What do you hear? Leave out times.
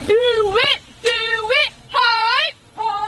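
Cheerleaders chanting a cheer in short, rhythmic, high-pitched shouted phrases.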